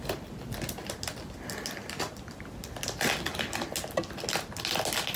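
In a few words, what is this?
plastic wrap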